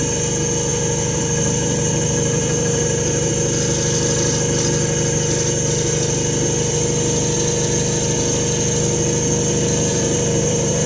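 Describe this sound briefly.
Stepper motors of an OpenBuilds OX CNC router whining steadily as the Z axis homes, the router head creeping upward.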